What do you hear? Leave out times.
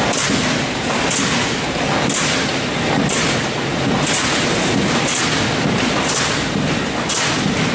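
Five-colour flexo printing machine for corrugated cartons running.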